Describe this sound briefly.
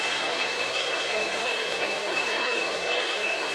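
Three-rail O-gauge model trains running past: a steady loud rolling noise of metal wheels on track, with a thin high whine held over it.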